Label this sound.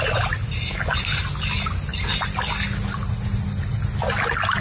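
footsteps in water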